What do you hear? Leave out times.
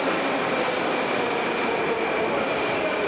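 Moscow Metro train running through the station.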